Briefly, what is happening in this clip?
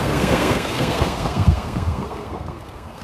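Small waves washing onto a pebble shore, with wind rumbling on the microphone.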